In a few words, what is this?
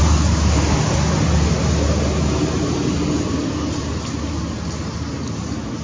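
vehicle engine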